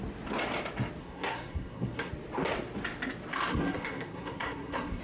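Hard plastic knocks and clatter from a toddler's ride-on toy car being pushed and heaved up onto a sofa: about half a dozen separate knocks, roughly a second apart.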